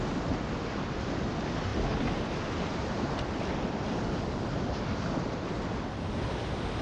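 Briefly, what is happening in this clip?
Whitewater of a boulder-strewn river rapid rushing loudly and steadily.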